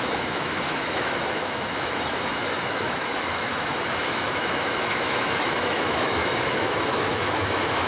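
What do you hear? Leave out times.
Loaded container wagons of a freight train rolling past: a steady sound of steel wheels running on the rails.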